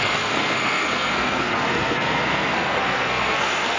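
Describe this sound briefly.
Steady city street traffic noise, the running of bus engines and tyres on the road, heard from the open upper deck of a moving double-decker bus.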